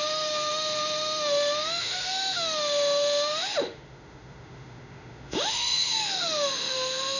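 Flexible-shaft rotary carving tool cutting a groove into a wooden carving block: a high motor whine whose pitch sags and wavers as the cylindrical bit bites into the wood. It stops a little under three and a half seconds in, then spins up again after about a second and a half.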